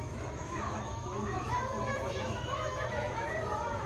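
Background chatter of visitors, children's voices among them, over a steady low hum.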